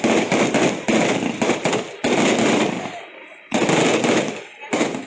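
Fireworks exploding in rapid succession, several sharp bangs a second, each with a short rolling tail. A short lull about two and a half seconds in ends with another loud burst, and the bangs fade near the end.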